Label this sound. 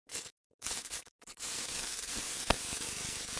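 film hiss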